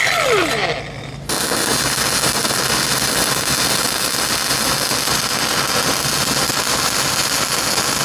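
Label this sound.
welding arc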